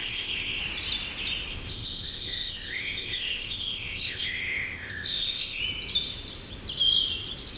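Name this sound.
songbird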